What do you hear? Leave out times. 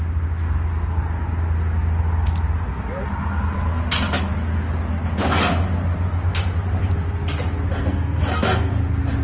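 A hand ratchet clicking in short strokes as the blower motor's mounting band bolt is tightened.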